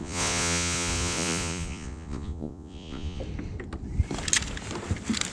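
Wind on the microphone and water lapping around a kayak, with a gust of hiss in the first couple of seconds and a few small knocks of handling gear later on.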